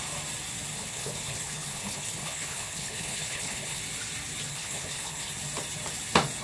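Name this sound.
water tap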